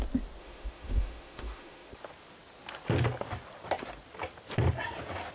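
Hollow thuds and knocks from a plastic barrel being shifted and set in place against logs, with two louder thumps about three seconds in and near the end.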